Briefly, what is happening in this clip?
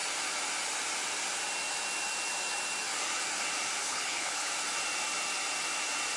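Handheld hair dryer running steadily, a continuous rush of air with a faint high whine over it.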